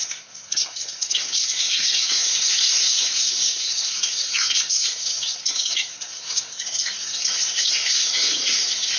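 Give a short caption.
Salmon croquettes frying in a skillet of hot oil: a steady sizzle full of small crackles and pops.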